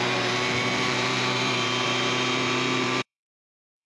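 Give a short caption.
Paratrike's propeller engine revving up from idle to takeoff power.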